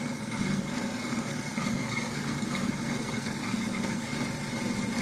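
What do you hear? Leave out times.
GS260 metal-cutting band saw running, its blade cutting through a metal bar with coolant flowing over the cut: a steady mechanical whir with a few constant ringing tones.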